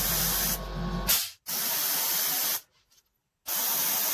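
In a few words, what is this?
airbrush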